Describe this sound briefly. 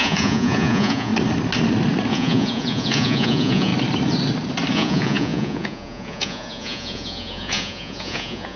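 Roller skis rolling uphill on asphalt.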